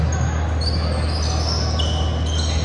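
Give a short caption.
Basketball game sounds on a hardwood gym floor: a ball bouncing and many short, high-pitched sneaker squeaks as players run, with voices calling out over a steady low hum in the hall.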